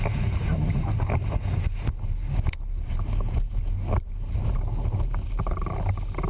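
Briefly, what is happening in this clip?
Windsurf board planing at speed: water rushing and spraying under the board, with wind buffeting the microphone in a steady low rumble and a few sharp knocks from the chop.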